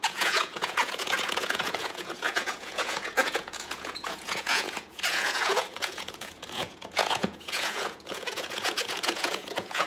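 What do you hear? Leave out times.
Inflated latex modelling balloons squeaking and rubbing against each other and the hands as they are twisted and bent into shape, an irregular run of short squeaks and rubs.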